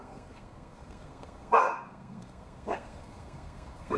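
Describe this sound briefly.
Rhodesian Ridgeback barking.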